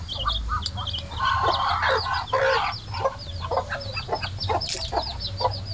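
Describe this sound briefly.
A hen and her chicks.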